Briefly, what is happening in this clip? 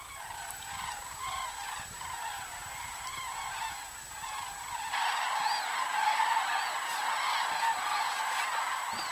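A flock of common cranes calling in flight.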